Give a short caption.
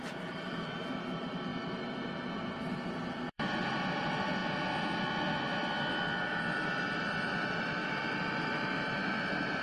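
Eberspacher diesel night heater running at full power with a genuine Webasto/Eberspacher exhaust silencer fitted: a steady rushing sound with a high whine.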